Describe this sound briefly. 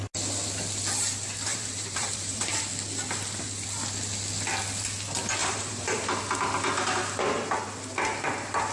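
Fried rice and chicken sizzling on a teppanyaki steel griddle.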